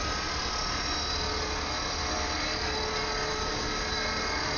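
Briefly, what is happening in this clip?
Radio-controlled model helicopter in flight: its motor and rotor blades give a steady high whine that swells and eases as it manoeuvres.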